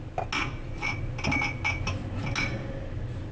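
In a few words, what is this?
spatula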